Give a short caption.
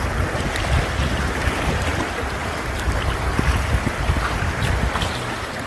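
Fast river water rushing and splashing around a kayak's bow through choppy current, with wind buffeting the microphone.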